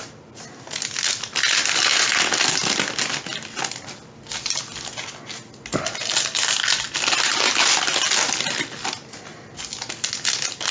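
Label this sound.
card pack wrapper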